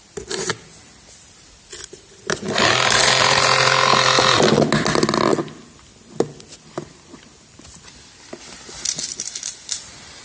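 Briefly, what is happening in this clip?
Coins dropping and knocking in a homemade cardboard coin-operated gum dispenser: several sharp clinks with short rattles.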